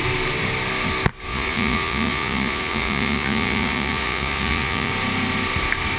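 Yamaha four-stroke outboard running at speed, its steady drone mixed with rushing water and spray from the wake. A brief break about one and a half seconds in.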